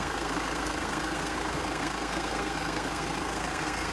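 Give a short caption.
Hyundai Terracan's 16-valve CRDi common-rail diesel engine idling steadily, heard close up in the open engine bay.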